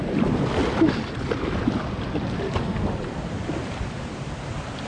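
Water of a shallow, rocky stream running and splashing around a Welsh corgi's legs as it wades, with a few sharper splashes about a second in.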